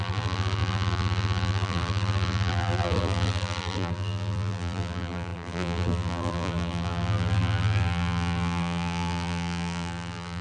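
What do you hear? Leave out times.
The small motorcycle-derived engine of a home-built Willys-style jeep running as the jeep drives off. Its sound swells and eases several times as the throttle is opened and closed.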